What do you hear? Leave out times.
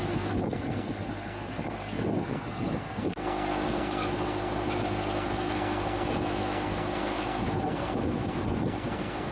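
Longline tuna boat's engine running steadily, with occasional knocks on board.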